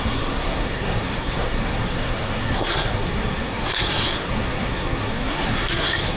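A hooked fish thrashing and splashing at the water's surface on a fishing line, in three short faint splashes about two and a half, three and a half and five and a half seconds in.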